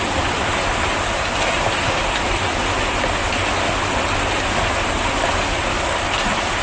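Steady background hiss, with a few faint clicks as scuba regulator hoses are handled.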